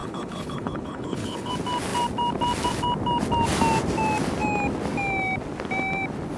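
Paragliding variometer beeping rapidly in a climb, its beeps slowly dropping in pitch and spacing out as the lift weakens, then stopping about six seconds in. Steady wind rush on the microphone underneath.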